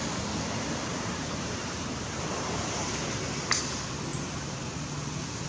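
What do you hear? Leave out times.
Steady rushing outdoor background noise.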